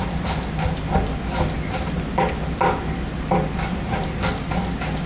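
Chef's knife chopping garlic cloves on a small cutting board: faint, irregular taps and clicks of the blade on the board, with a few louder knocks between about two and three and a half seconds in.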